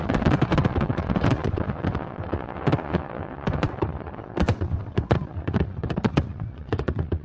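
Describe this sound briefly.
Fireworks display: aerial shells bursting in a rapid, unbroken series of bangs and crackles.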